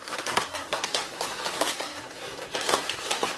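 Twisted latex modelling balloons rubbing against each other as they are squeezed and pressed into place by hand, giving a fast, irregular run of squeaks and creaks.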